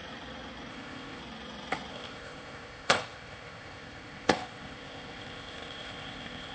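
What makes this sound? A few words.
stamp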